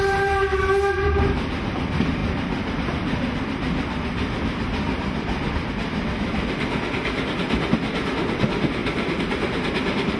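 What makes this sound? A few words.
steam train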